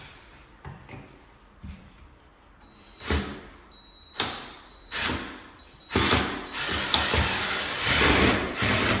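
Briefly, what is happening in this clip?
Cordless drill-driver running in short bursts to back screws out of a skirting board, among knocks and scrapes of tools being picked up and set down.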